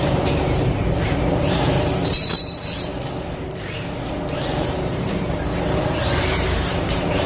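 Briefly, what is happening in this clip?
A steady mechanical hum with several held tones runs throughout.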